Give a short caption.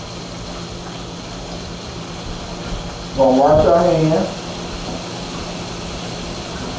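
Battered whiting fish frying: a steady, even sizzle.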